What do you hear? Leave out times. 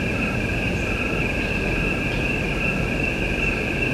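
Crickets chirping.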